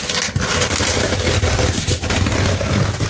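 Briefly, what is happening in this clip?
Scissors cutting through packing tape on a cardboard box, with tape tearing and the cardboard flaps rustling as they are pulled open.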